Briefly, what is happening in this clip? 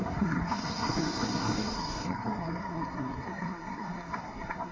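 Scuba diver breathing through a regulator underwater.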